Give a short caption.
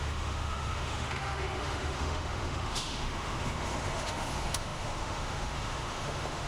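Inside a large truck's cab while driving on wet pavement: a steady low engine drone under tyre and road noise.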